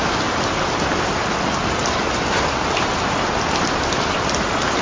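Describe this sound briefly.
Steady rain, an even hiss, with scattered sharp ticks of single drops landing near the microphone.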